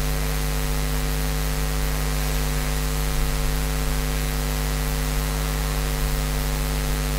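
Steady low electrical hum in several even tones, with no other sound.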